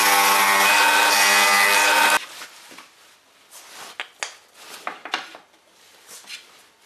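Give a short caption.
Electric power tools cutting wood: a plunge router runs in two short stretches.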